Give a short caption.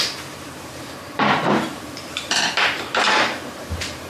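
Kitchenware clattering.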